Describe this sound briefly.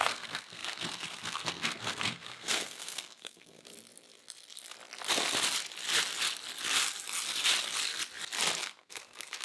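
Thin plastic food bag crinkling and rustling as it is shaken and kneaded by hand, tossing boiled potato cubes in corn flour to coat them.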